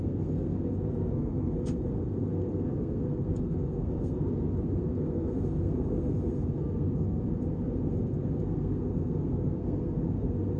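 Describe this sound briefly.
Steady cabin noise inside an Airbus A321neo: the constant low drone of its Pratt & Whitney PW1100G geared turbofans and the rushing airflow around the fuselage. A few faint clicks sound over it.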